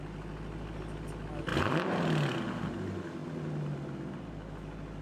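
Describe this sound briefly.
2020 Dodge Challenger R/T's 5.7-litre HEMI V8 idling through its exhaust.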